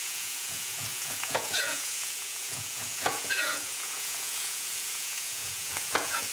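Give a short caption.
Steady sizzle of ahi tuna steaks searing in an oiled pan.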